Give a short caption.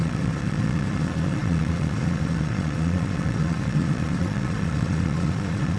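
Gas furnace's draft inducer motor running with a steady hum and a faint high whine.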